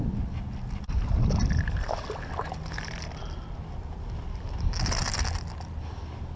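A small largemouth bass being fought and landed on a spinning rod at a pond's edge. Wind buffets the microphone at first, then come light splashing and handling noises, and a short, louder splashy burst about four and a half seconds in as the fish is lifted clear of the water.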